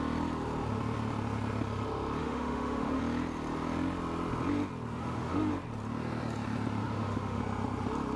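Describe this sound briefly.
Suzuki DR-Z400SM's single-cylinder four-stroke engine heard from on board while riding a dirt trail, revs rising and falling with the throttle throughout.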